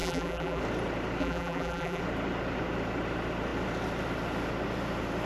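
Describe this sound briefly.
Toyota Hilux pickup's engine running steadily at idle, heard from inside the cab as an even low hum.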